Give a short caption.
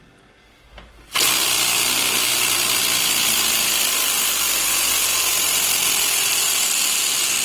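3D-printed plastic oscillating air engine running fast on compressed air.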